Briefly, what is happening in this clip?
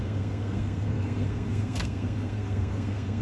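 Steady low machine hum.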